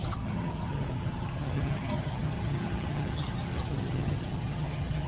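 Steady rumble of street traffic, with a few light clicks from a metal ladle against the steel pot and plastic cups.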